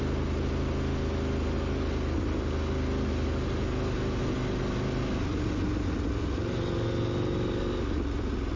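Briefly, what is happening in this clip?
KTM 890 Duke's 889 cc parallel-twin engine running steadily as the motorcycle is ridden.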